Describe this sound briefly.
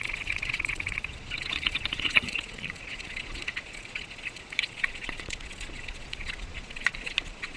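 Underwater ambience heard through a camera's waterproof housing.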